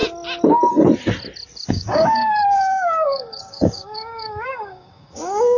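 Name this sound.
animal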